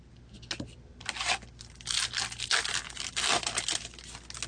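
Foil O-Pee-Chee Platinum hockey card pack being torn open and its wrapper crinkled: a run of quick rips and rustles starting about a second in, loudest in the middle and dying away near the end.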